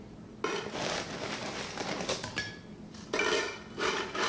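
Tortilla chips crackling and clattering as handfuls are dropped into a large empty tin can, with a faint metallic ring from the can. Two bouts: one starting about half a second in, another from past the three-second mark.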